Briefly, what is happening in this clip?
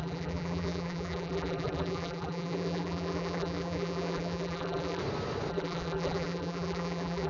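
Diesel railcar running at speed, heard from inside the passenger cabin: a steady engine drone with rail and wheel noise.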